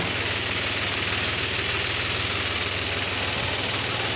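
A vehicle engine running steadily at low revs with an even low throb, the vehicle moving slowly.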